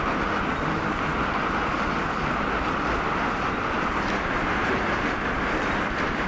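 Steady, loud rushing background noise with no distinct events.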